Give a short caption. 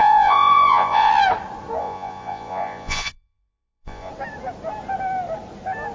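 Common cranes trumpeting.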